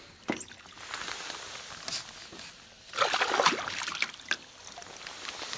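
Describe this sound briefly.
Hooked largemouth bass thrashing at the surface beside the boat, water sloshing.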